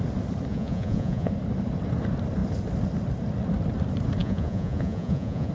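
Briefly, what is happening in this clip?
Strong wind buffeting the microphone in a steady low rumble, with loose trousers flapping in the wind.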